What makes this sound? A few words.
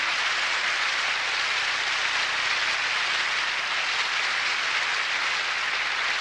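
applause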